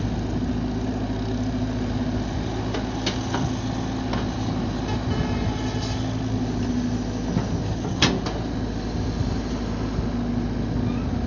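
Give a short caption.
Cat 313 excavator's diesel engine running at a steady pitch.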